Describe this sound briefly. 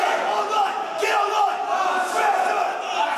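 Drill instructors and recruits shouting at once.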